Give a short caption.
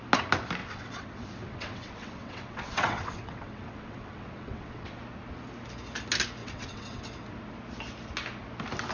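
Kitchen handling sounds: scattered clicks, knocks and rustling clatters as sliced onions are spread from a glass bowl over steaks in a foil-lined baking pan, with a low steady hum underneath.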